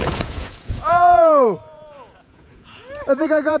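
A man's loud drawn-out yell, rising then falling in pitch, as a snowboarder crashes into a small tree. From about three seconds in comes a quick run of laughter.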